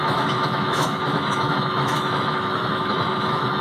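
Epicyclic gear train test rig running steadily, its electric motor driving the sun gear, planet gears and drums at about 630 rpm, a steady machine hum.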